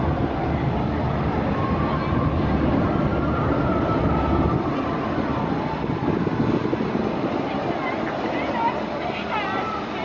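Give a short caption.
B&M stand-up roller coaster train rumbling along its steel track, heard from a distance.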